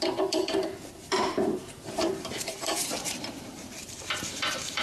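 A half-inch wrench working the bolts on a hydraulic pump's mounting flange: scattered light metal clinks and ticks, a handful of separate taps with short gaps between them.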